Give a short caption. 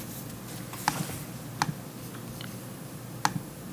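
Computer mouse button clicking a handful of times, spaced out, over a faint steady low hum.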